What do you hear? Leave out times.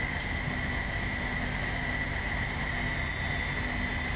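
Steady machinery noise with a constant high-pitched whine and a low hum underneath.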